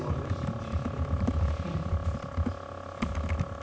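Computer keyboard typing: scattered faint key clicks over a steady low electrical hum.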